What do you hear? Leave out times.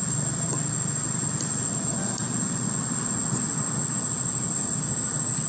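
Steady outdoor ambience: an unbroken high-pitched insect drone over a low, even hum, with a couple of faint ticks.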